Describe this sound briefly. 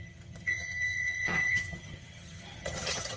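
Amana electric range's control panel beeping as the oven's set temperature is keyed down: a few quick short beeps.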